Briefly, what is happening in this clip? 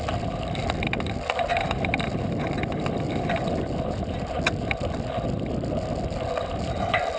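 A bike being ridden along a rough dirt trail: a steady drone over a shifting low rumble, with scattered knocks from the bumpy ground.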